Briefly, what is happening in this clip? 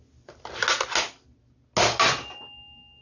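Nerf blaster being primed with a quick plastic rattle in two strokes.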